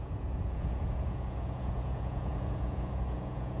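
A vehicle engine running steadily, a low even hum.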